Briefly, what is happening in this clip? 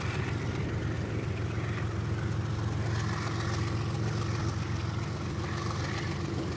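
Steady engine drone with wind rushing over the microphone, heard from a moving motorcycle. The bike's engine blends with the diesel locomotive of a freight train running alongside.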